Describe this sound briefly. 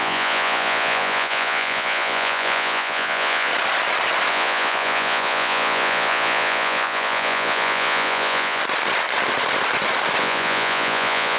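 A long string of Chinese firecrackers going off nonstop in a dense, rapid crackle of small bangs.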